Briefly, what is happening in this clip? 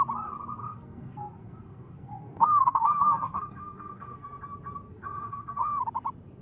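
Zebra dove (perkutut) cooing.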